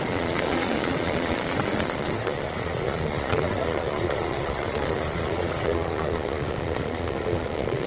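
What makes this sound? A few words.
water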